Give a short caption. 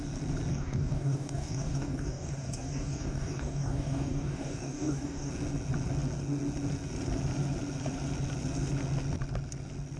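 Mountain bike riding along a dirt trail: knobby tyres rolling over dirt and stones, with scattered clicks and rattles and a steady low hum throughout.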